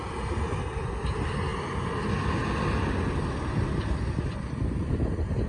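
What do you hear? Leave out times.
Heavy diesel engines running steadily as a JCB JS205 excavator loads an Ashok Leyland tipper truck, with a faint whine that wavers up and down. Wind rumbles on the microphone throughout.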